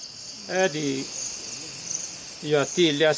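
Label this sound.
insects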